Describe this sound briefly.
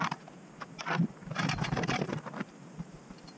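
Gear being unloaded from a car's rear cargo area: scattered clanks, rattles and scrapes, including a metal-tube kayak-trailer frame being handled and pulled out. The clatter comes in short bunches.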